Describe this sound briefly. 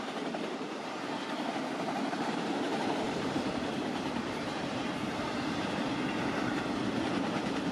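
Autorack freight cars rolling past at speed: a steady noise and rattle of steel wheels on the rails.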